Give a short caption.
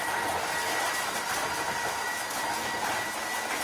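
Petrol engine of a John Deere ride-on lawn mower running steadily.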